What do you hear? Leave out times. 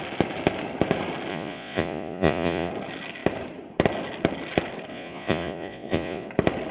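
Fireworks display.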